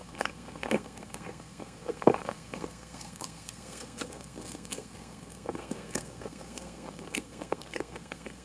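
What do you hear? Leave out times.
Close-miked chewing of a soft, sugar-dusted cream-filled donut, with many short, irregular wet mouth clicks.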